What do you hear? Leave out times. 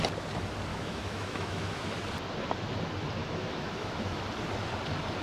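Steady rushing of a stream's flowing water.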